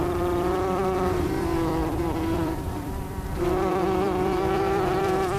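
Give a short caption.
Bumblebees buzzing in flight, passing in and out in several separate passes with a wavering pitch.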